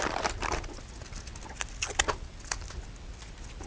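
Hands at work during a motorcycle wheel balance: a rustle over the first second, then scattered light clicks and taps.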